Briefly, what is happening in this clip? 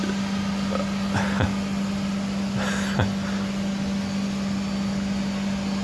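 Steady low hum at one pitch.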